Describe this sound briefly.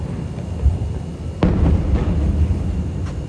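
Aerial firework shells bursting.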